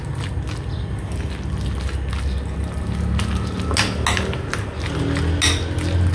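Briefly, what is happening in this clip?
Metal spoon stirring shredded chicken and mayonnaise in a glass bowl.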